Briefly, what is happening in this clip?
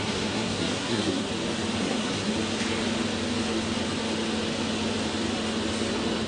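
Traction elevator car starting off and travelling through the shaft.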